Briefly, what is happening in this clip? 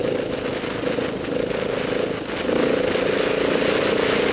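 Off-road motorcycle engine running while riding a muddy track.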